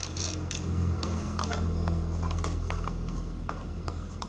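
Plastic toy horse being hopped across a hard plastic surface: its hooves give scattered light taps and scrapes. A low steady hum runs underneath and fades about three seconds in.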